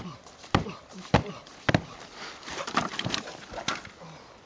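A run of sharp impacts from wrestlers' blows and slams in a backyard brawl. There is about one knock every half second for the first two seconds, a cluster near three seconds, and one more just before four seconds, when a wrestler goes down onto the ground.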